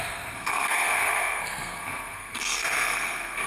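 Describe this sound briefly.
Squash rally.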